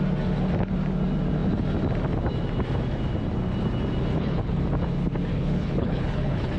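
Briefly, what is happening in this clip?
Polaris RZR side-by-side engine running steadily while driving a dirt and gravel trail, its pitch dipping and climbing a little with the throttle.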